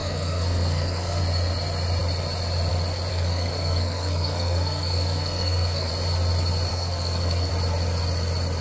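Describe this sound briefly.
Cummins N14-C inline-six diesel engine running an Ingersoll Rand 1600 portable air compressor.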